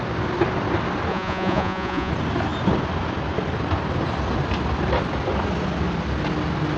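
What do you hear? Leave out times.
Steady mechanical rumble of a transit station with an escalator running, broken by a few light clicks.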